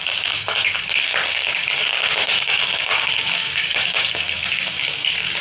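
Chopped garlic and green chillies sizzling in hot oil in a kadai, a steady hiss with many small crackles and clicks as they are stirred.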